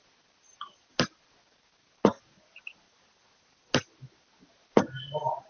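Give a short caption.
Computer mouse clicking.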